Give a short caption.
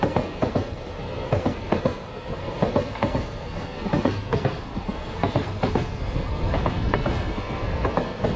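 Freight train's container flat wagons rolling past close by, their wheels clacking repeatedly over rail joints over a low rumble.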